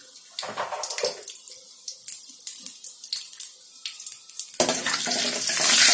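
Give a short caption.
Whole spices frying in hot oil in an aluminium kadai.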